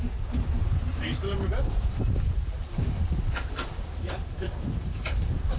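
Sailing yacht's inboard engine running steadily in reverse gear, a low rumble, with a few sharp knocks in the middle.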